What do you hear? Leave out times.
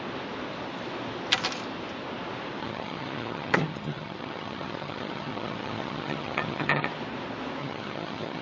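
Steady rush of river water.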